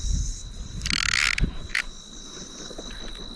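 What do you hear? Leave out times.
Shimano Saragosa 8000 spinning reel being worked as a small shark is fought, with mechanical clicking and two short bursts of hiss. A steady high-pitched whine runs underneath.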